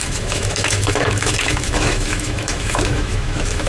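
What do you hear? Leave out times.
Blocks of Nexo gym chalk crunching and cracking as they are squeezed and broken apart by hand, a run of sharp, irregular snaps and crumbling crackles.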